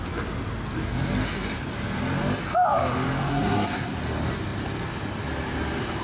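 A vehicle engine revving, its pitch rising and falling over a few seconds. About two and a half seconds in comes a sudden loud, short pitched cry.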